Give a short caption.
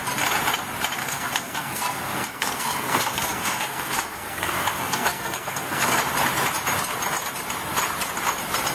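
Glass bottles clinking and rattling against each other as an ultrasonic bottle washing machine's rotary infeed turntable crowds them along, a dense, irregular clatter over the machine's steady low hum.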